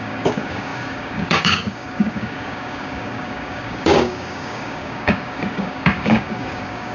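Sharp clicks and knocks, about seven of them, from a hard plastic storage tote's snap-on lid and metal snake tongs being handled. There is a quick double knock early on, and the loudest knock comes about four seconds in.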